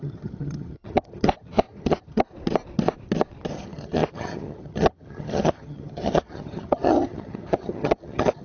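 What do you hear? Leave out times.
A knife chopping vegetables on a wooden cutting board.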